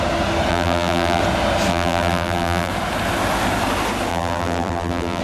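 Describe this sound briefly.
Claas Jaguar 970 self-propelled forage harvester chopping maize, its MAN V8 engine running steadily under load with a held, humming whine from the chopper drum and crop blower.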